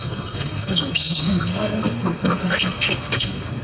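A small bird's high, wavering trill in the first second. Crisp rustles of dry leaf litter come from monkeys shifting and handling an infant, one about a second in and a few more near the three-second mark.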